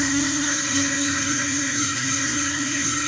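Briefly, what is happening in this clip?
Electric blade spice grinder running, its motor spinning up and whining at a steady pitch as it grinds whole coriander and cumin seeds into powder.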